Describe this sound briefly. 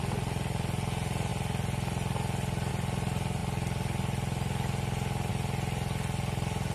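A motor runs steadily with an even low hum.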